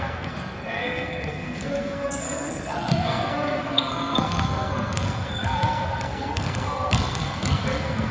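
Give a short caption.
Several basketballs bouncing irregularly on a hardwood gym floor, with children's voices and chatter echoing in the large hall.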